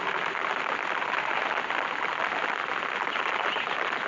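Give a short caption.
Steady, dense crackling of a fire of wood chips and sawdust burning in a steel tray.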